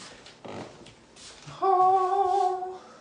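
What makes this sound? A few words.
humming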